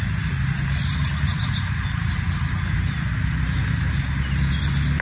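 A motor running steadily with a low hum, with a few faint high chirps above it.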